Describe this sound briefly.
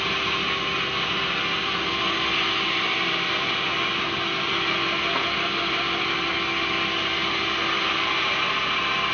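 Large vertical band sawmill running steadily while a big rubberwood log is fed through its blade to be split lengthwise: a loud, continuous machine noise with a few constant tones.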